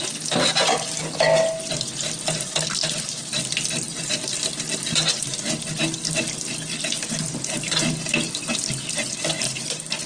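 Tap water running into a stainless-steel sink while a chef's knife scrapes the scales off a small rockfish, many short scraping clicks over the steady flow, with one sharper click about a second in.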